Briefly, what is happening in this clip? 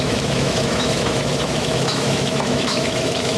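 Hot oil in a deep fryer sizzling steadily, with scattered small ticks, over a steady low hum.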